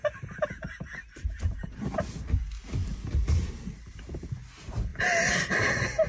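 Two women laughing in short, breathy bursts, with a louder laugh about four and a half seconds in.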